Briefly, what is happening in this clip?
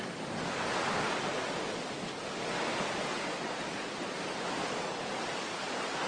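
Sea waves washing against a seawall.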